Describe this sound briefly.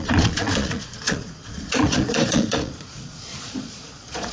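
Wire whisk clicking and scraping against the sides of an aluminium saucepan as it stirs milk.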